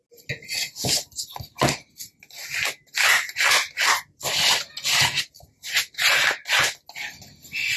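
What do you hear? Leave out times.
Small flat plastic burnishing tool scraped back and forth over a freshly glued paper pocket on a journal page, pressing it down.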